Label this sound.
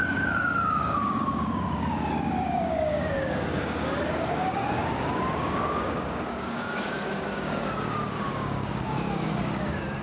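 siren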